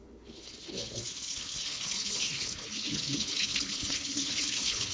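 Water running from a sink faucet into the basin, coming in about half a second in and then running steadily.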